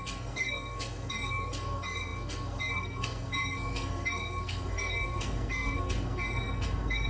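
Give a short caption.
Shoreline East push-pull commuter train rolling slowly into the station over a low, steady rumble, with a bell ringing in an even beat throughout.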